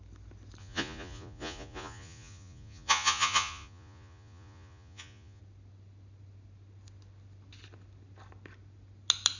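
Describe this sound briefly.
Small plastic containers being handled and opened: scattered clicks, snaps and short crackly scrapes of plastic lids.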